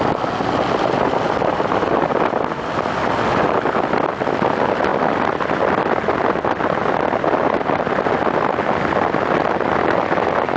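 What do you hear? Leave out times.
Onboard sound of a Honda CB1300 motorcycle riding at road speed: a steady rush of wind over the microphone mixed with engine and road noise.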